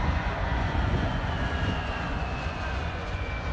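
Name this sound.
jet airliner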